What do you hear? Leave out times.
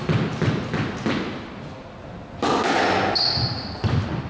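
Squash rally.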